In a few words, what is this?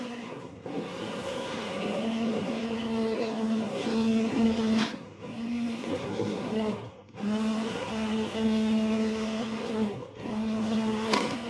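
stick blender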